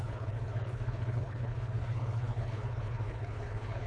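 A steady low hum with an even background of noise, unchanging throughout.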